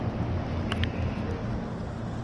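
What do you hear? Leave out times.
Steady open-air wind and sea noise with a low rumble. A few faint ticks come through.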